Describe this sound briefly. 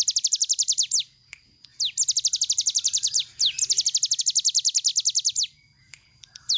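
Caged cigun, a small prinia, singing its long rattling trill ('ngebren').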